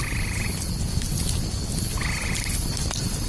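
Two faint, short, buzzy animal calls about two seconds apart, with a few faint clicks later on, over low background noise.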